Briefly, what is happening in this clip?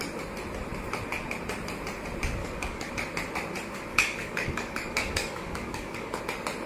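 Rapid, even taps of a gloved hand on a patient's back over a steady hum: chest percussion to loosen secretions in the lungs.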